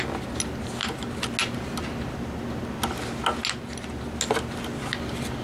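Small, irregular metallic clicks of an Allen wrench turning in the lower needle-clamp screw of a serger as the screw is unscrewed.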